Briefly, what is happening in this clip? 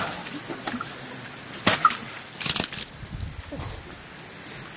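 Wet mud sloshing and splatting as mud is scooped and slapped onto an elephant in a mud pit.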